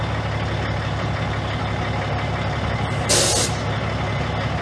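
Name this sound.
truck engine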